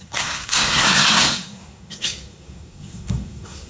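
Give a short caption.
Knife crunching through crisp baked puff pastry: a few short crackling cuts.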